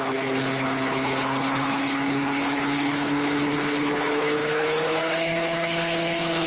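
Portable fire pump's engine held at full throttle, a steady high-pitched drone that edges slightly higher about four and a half seconds in, while it drives water through two hose lines to the nozzles.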